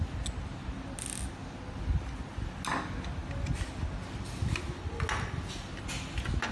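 Scattered clicks and taps of hard plastic as an opened RC transmitter's circuit board and housing are handled, the sharpest click about five seconds in.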